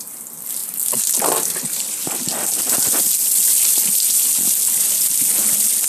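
Water gushing and splashing down over the lid and control panel of a gas grill, starting about half a second in and then running steadily.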